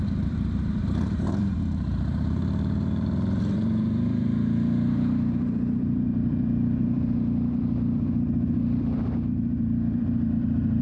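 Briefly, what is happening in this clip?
Motorcycle engine under way.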